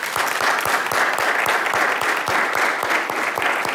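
Applause from a small congregation, led by one person's sharp, even hand claps at about four a second that stand out over the softer clapping of the others.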